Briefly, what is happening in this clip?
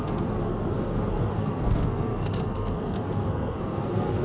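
Interior driving noise of a 2010 Ford Flex with the 3.5-litre twin-turbo V6: steady road and tyre noise.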